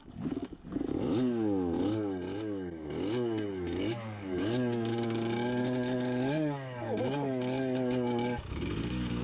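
Dirt bike engine revving hard: from about a second in, the pitch swings up and down about twice a second as the throttle is worked, then holds high and steady for several seconds before dropping off near the end. The bike is under load, climbing over rocks.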